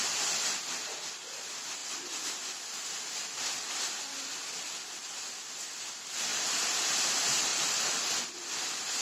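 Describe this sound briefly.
A steady, even rushing noise like running water or surf, dipping briefly a few times.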